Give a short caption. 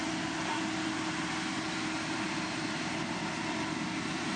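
Motor grader's diesel engine running steadily under load while it works gravel.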